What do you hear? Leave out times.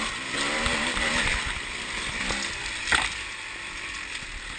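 A 300 cc two-stroke enduro motorcycle engine heard from on the bike, revving up and down as the rider works the throttle along a rough trail. Several sharp knocks cut through along the way.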